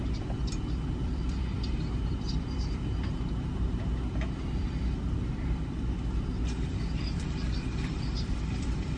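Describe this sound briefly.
Steady low hum of a kitchen range hood fan running, with faint scattered clicks of a fork against a plastic tub of batter.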